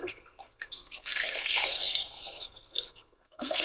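Chicken broth pouring from a carton into a Dutch oven of cooked-down vegetables, with a steady splashing from about a second in to nearly three seconds and a few small drips and knocks around it.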